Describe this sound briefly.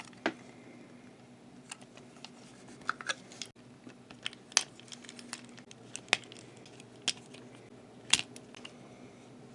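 Small plastic clicks and taps as a Trackmaster toy train's plastic chassis is handled and worked at with a flat plastic tool.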